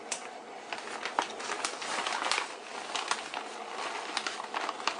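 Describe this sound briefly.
A plastic bag of finely shredded cheddar cheese crinkling in irregular bursts as a hand reaches in and sprinkles the cheese, over a faint steady hum.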